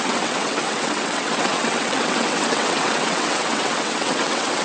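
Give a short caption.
Heavy rain pouring down onto a river and its gravel bank: a steady, even hiss of drops hitting water and stones.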